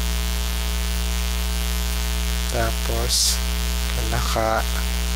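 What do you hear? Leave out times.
Steady electrical mains hum with a faint buzz of evenly spaced overtones.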